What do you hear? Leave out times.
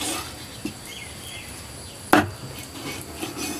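Large cleaver-like kitchen knife chopping whole fish into pieces on a wooden log chopping block.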